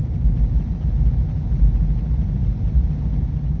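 Steady low background rumble, even throughout, with nothing sudden standing out above it.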